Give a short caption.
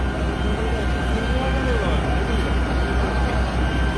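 Outdoor street noise: a vehicle engine idling with a steady low rumble, under faint voices of people talking.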